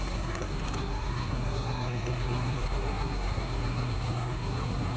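Engine idling steadily, a low even hum.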